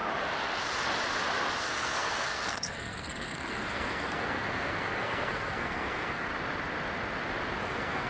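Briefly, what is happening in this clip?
Steady rush of airflow and propeller noise from a Bixler RC plane's electric-motor propeller drive in cruising flight, picked up by the plane's onboard camera microphone.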